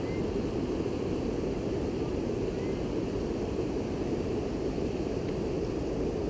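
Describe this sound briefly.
Steady rushing roar of creek water pouring over a low weir, the creek running high and fast after heavy rain.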